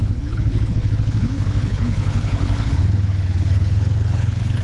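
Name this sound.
UTV engine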